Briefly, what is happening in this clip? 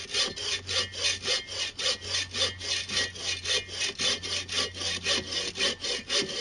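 Sven folding saw cutting through a roughly 3-inch oak limb with quick, steady back-and-forth strokes, the blade rasping through hardwood.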